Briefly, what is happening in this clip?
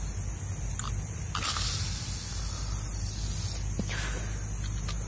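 Fishing rod and reel being cast and handled: a few sharp clicks.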